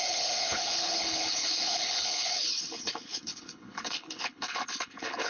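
Cordless angle grinder with a flap disc grinding a weld on a steel piece, a steady motor whine with a hiss. A little under two and a half seconds in it is switched off and winds down, followed by a scatter of light clicks and taps.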